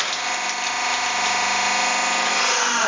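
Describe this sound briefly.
Hydraulic press running with a steady mechanical hum while its ram holds down on a flattened toy truck.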